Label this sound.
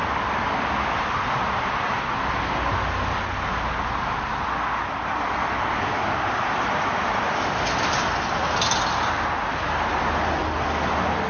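traffic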